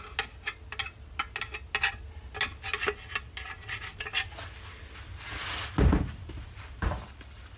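Light, irregular metal clicks and taps as a hand oil can and the camshaft-bush reamer are handled over an aluminium crankcase while the reamer is being lubricated. A brief hiss comes just before five and a half seconds in. Then comes a single loud knock as something is set down on the workbench, followed by a lighter knock about a second later.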